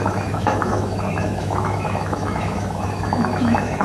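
Egg curry gravy bubbling faintly in a pan while a ladle scoops and spoons it over the eggs, with small wet drips and clicks.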